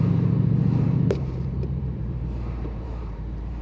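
Twin-turbo 427 cubic inch LS V8 running steadily under light throttle, heard inside the Camaro's cabin with road rumble. About a second in there is a sharp click, and the engine note falls to a quieter, lower drone.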